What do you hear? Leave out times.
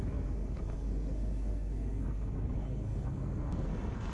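Motorcycle riding at steady highway speed: wind rushing over the microphone mixes with a low, even engine and road drone.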